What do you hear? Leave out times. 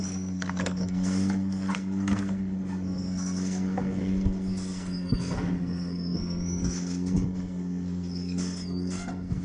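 An engine running steadily at one low pitch, with a few sharp knocks and scattered clicks over it.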